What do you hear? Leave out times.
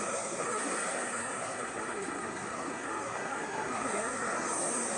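Small BRS gas canister stove burning on a high flame: a steady, loud rushing hiss of the burner.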